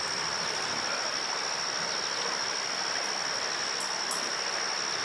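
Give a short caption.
Insects droning on one steady high note over the rush of river rapids.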